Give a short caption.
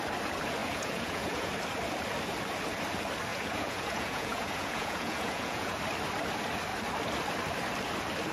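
Shallow rocky stream running steadily, a constant rush of flowing water.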